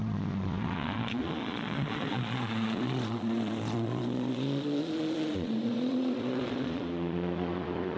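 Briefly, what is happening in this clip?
Porsche 911 GT2 RS's twin-turbo flat-six engine at racing speed, its revs climbing and falling again and again through gear changes and braking.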